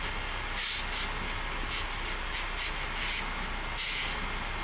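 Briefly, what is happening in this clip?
Damp watercolour brush tapping and stroking lightly on Arches 140-lb watercolour paper: a series of faint, short, scratchy touches at an irregular pace.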